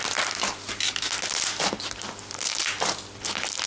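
Orange slime heaped with gold and silver glitter being pressed and kneaded by hand, giving crackly, crunchy squishes in about five irregular bursts.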